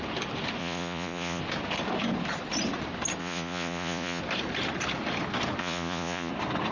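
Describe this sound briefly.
Tesla Cybertruck's powered tonneau cover retracting: a steady mechanical running sound peppered with many quick clicks as the slatted cover rolls back.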